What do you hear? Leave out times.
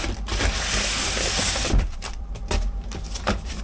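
Cardboard box being slid and pushed into a storage compartment, scraping and rustling against plastic-wrapped packing.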